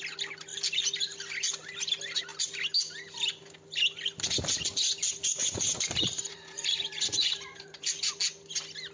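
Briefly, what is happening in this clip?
A flock of budgerigars chattering: many rapid high chirps and warbles, with a steady low hum underneath.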